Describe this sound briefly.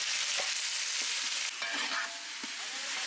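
Hot oil sizzling in a metal pan with spices frying in it.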